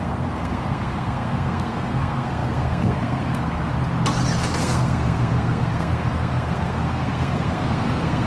Woodland Park, Seattle WA
Part one of soundwalk in Woodland Park for World Listening Day in Seattle Washington.
Seattle, WA, USA